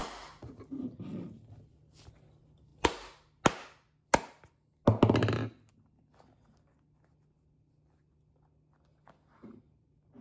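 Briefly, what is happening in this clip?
Wooden glove mallet striking the wet leather pocket of a Rawlings Pro Preferred baseball glove, pounding the pocket into shape after a hot-water treatment.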